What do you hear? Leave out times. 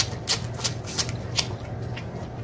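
Close-up eating sounds: many short wet smacks and clicks of lips and mouth as crab meat is sucked and chewed off the leg shells.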